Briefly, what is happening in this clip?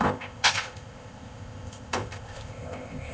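Knocks and clatters of hands working at the water heater.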